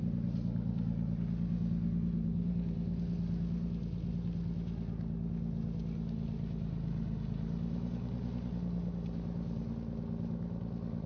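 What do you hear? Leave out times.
A car engine running steadily at low revs close by.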